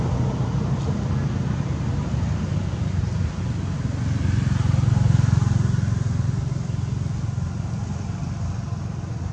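Steady low rumble with a hiss over it, swelling a little about halfway through and then easing off.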